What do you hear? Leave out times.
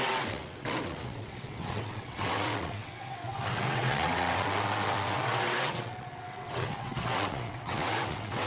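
The Bounty Hunter monster truck's engine is revving hard in repeated bursts. Its pitch climbs and falls again and again, with several brief drops where the throttle is lifted.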